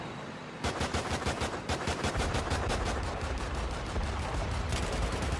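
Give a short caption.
Sustained automatic gunfire in rapid bursts, with several louder single blasts standing out.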